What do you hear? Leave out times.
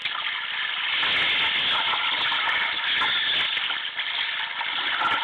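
Sea water rushing and splashing along a sea kayak's hull in a choppy sea.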